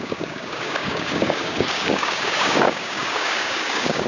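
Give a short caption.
Water rushing and splashing along the hull of a sailboat under way at speed, with a bare foot trailed in the water throwing up spray, and wind buffeting the microphone. The rush is steady, broken by many irregular splashes.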